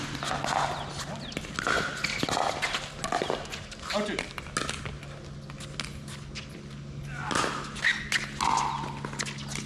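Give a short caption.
Pickleball paddles hitting a hard plastic pickleball during a doubles rally.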